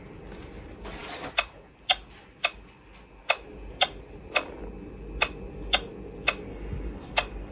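Plush interactive unicorn toy making a run of light, sharp clicks, about two a second, while a toy spoon and carrot are held to its mouth.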